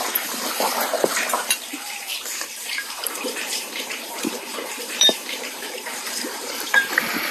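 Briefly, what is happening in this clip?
Scattered clinks of tea glasses, saucers and cutlery being handled at a table.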